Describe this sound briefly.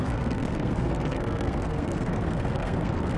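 Falcon 9 first stage's nine Merlin engines firing during ascent, heard as a steady deep rumbling rocket noise.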